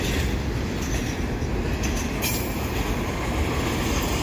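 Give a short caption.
Double-stack container train's loaded well cars rolling past at steady speed: steel wheels running on the rails with a continuous clatter of clicks.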